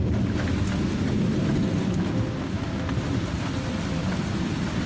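Heavy rain falling steadily, with a low rumble of thunder at the start that dies away within about a second.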